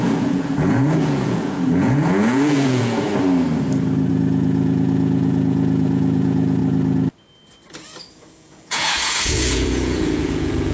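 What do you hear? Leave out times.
Nissan R32 Skyline GT-R's RB26DETT twin-turbo straight-six idling through a Kakimoto Full Mega N1 aftermarket exhaust, blipped in a few quick revs that rise and fall.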